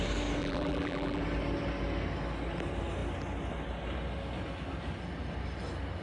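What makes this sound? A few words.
train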